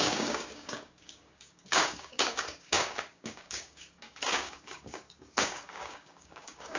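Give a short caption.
Beyblade spinning tops launched onto a clear plastic tub lid, spinning and clattering against the plastic with many sharp clicks and knocks.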